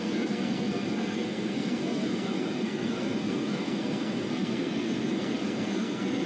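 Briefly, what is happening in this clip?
Steady cabin noise of a jet airliner descending on landing approach: engine hum and rushing air heard from inside the cabin.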